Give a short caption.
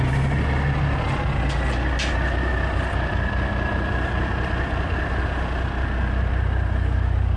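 A Ford LTL9000 dump truck's diesel engine runs at raised speed with a high whine.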